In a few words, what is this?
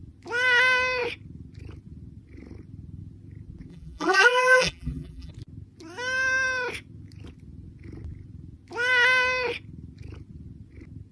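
cat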